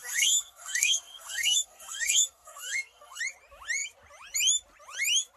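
Guinea pig wheeking: a run of loud squeals, each rising in pitch, about two a second.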